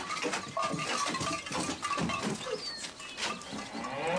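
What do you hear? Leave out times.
A barn being searched: repeated knocking and clattering.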